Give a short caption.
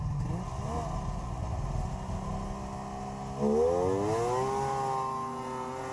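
Polaris XLT 600 three-cylinder two-stroke snowmobile engine running low.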